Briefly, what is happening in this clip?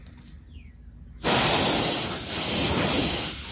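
Airbrush spraying paint.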